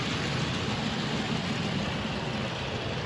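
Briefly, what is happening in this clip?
Hornby OO gauge model diesel locomotives running round the layout.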